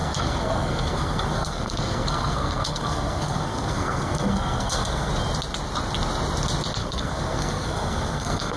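House fire burning: a steady rushing noise with irregular sharp crackles and pops from the flames.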